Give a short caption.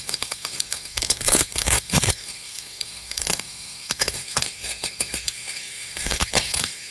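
Irregular light clicks and taps of kitchen utensils, over a faint steady high hiss.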